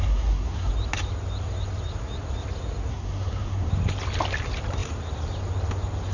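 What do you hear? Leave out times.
Small hand shovel scraping and knocking against stones and gravel in shallow canal water, with sharp clicks scattered through, and water sloshing and trickling. A low rumble runs underneath.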